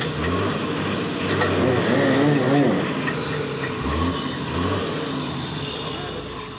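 Truck engine running, revving up and down a few times, loudest about two seconds in.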